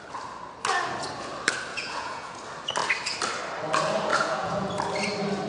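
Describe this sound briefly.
Pickleball paddles striking the plastic ball in a rally.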